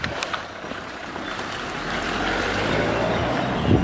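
A road vehicle passing, its tyre and engine noise swelling through the middle and easing off near the end, after a couple of sharp clicks at the start.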